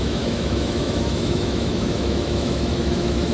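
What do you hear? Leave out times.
Hydraulic scrap metal baler's power unit running, a steady mechanical hum with two held tones over a noisy drone.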